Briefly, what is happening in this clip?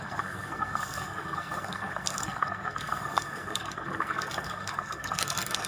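Chicken macaroni soup boiling in a rice cooker pot: steady bubbling and simmering.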